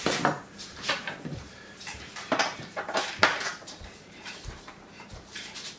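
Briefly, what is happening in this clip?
Irregular clicks, knocks and clatter from hands working on a washing-machine door's plastic frame and setting small screws, hinge parts and a screwdriver down on a wooden table.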